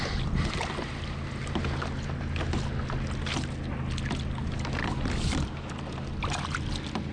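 Handling noise aboard a plastic kayak on open water: scattered knocks and clicks against the hull and gear over a steady low hum, with a brief hiss at the start.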